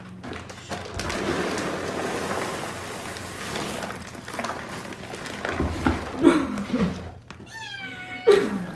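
Cat litter pellets pouring from a bag into a cardboard box, a steady hiss lasting several seconds. Near the end a kitten meows once, in one long call that falls in pitch.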